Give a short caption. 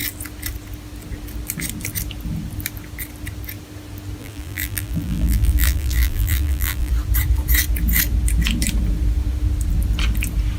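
Kitchen scissors snipping off a raw fish's fins, a run of sharp, irregular clicks as the blades cut.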